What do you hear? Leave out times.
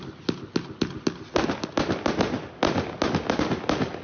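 Fireworks going off.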